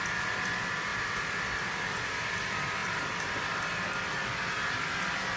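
A steady whirring electric motor drone with a few steady tones in it, and over it faint, irregular clicks of grooming scissors snipping through a dog's leg coat.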